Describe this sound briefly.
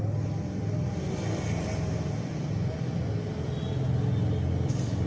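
Motor vehicle traffic from the street.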